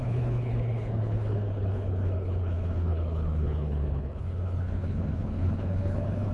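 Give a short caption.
Kawasaki Z1000SX (Ninja 1000) inline-four engine running at a standstill with a low rumble.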